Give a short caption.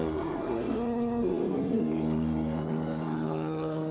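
Great Lakes freighter's air horn, the James R. Barker's, sounding one long blast made of several notes at once.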